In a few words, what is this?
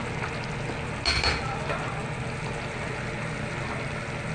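boiling pot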